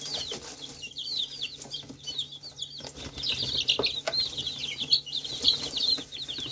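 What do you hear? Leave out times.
A brood of young chickens peeping almost nonstop, many short, high, falling cheeps overlapping, louder in spells. Faint ticks of pecking and scratching in the hay, over a steady low hum.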